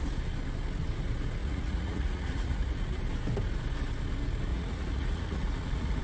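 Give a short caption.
Semi truck's diesel engine idling steadily, heard from inside the cab.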